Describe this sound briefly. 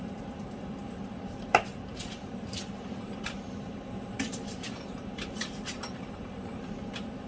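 Scattered light clicks and taps of kitchen food preparation, a knife and produce being handled on a counter and plate.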